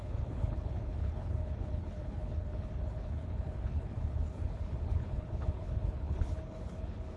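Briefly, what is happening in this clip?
Motor coach running at highway speed, heard from inside the passenger cabin: a steady low engine and road rumble, with a faint whine that slowly rises in pitch.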